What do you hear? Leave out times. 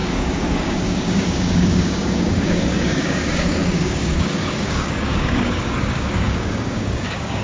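City bus engine running close by with a steady low hum, over street noise.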